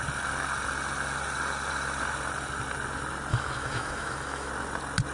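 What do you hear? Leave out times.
Magni M16 autogyro's engine.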